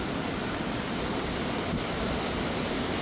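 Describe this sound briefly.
Waterfall on a rain-swollen, flooded river rushing steadily, growing gradually louder.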